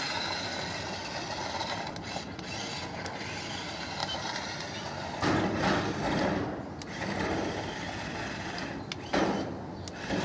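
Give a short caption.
Small electric motors and plastic gears of a toy 4x4 RC stunt car whirring as it drives, starting and stopping in spurts.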